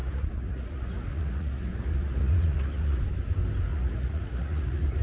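Low, steady rumble of outdoor city ambience, swelling briefly about two seconds in.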